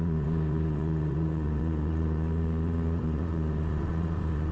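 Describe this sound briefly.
Piper Cherokee PA-28-180's four-cylinder engine and propeller at full takeoff power, heard from inside the cabin.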